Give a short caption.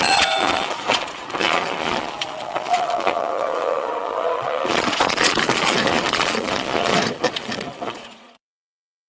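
A car crash heard from inside the dashcam car.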